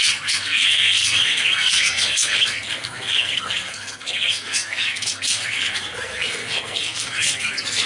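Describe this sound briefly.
A flock of budgerigars chattering continuously, a dense mix of warbling and many sharp, overlapping chirps.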